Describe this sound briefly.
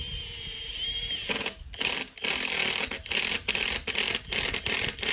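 A power tool running with a steady high motor whine.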